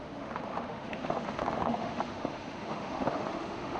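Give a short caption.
Cars creeping across loose gravel: tyres crunching and crackling on the stones over low engine noise.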